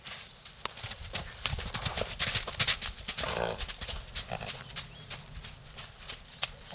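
Hoofbeats of a young horse moving loose around a sand arena at a trot, a quick run of dull thuds and knocks on the sandy footing.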